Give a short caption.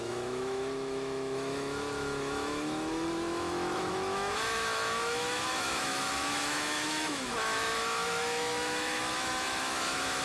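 A historic sports racing car's engine, heard from inside the cockpit. It slows hard from high speed.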